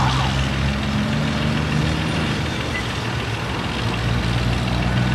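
A steady low mechanical hum, engine-like, over a noisy background. Right at the start come two quick whistle-like chirps, each rising and then falling in pitch.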